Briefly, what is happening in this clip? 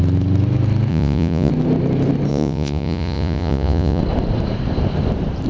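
SGP E1 tram pulling away.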